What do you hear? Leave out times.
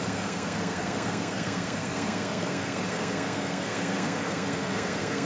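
Steady engine drone and road noise from a vehicle driving at highway speed, heard inside its cabin.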